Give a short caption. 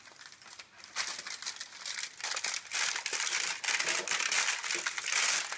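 Thin plastic bags and packaging crinkling and rustling as puppies walk on, paw and chew them, with many small irregular clicks and taps.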